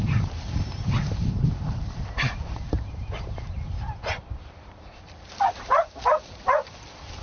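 A dog gives four short, high yips in quick succession about five and a half seconds in, over a low rumble that dies down about halfway through.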